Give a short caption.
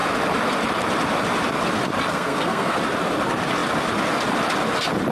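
Steam road locomotive on the move along a gravel track: a loud, steady clattering rumble of its running gear and wheels.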